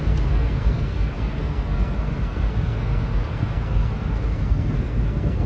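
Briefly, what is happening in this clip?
Mazda MX-6's V6 engine running, heard from inside the cabin as a steady low hum.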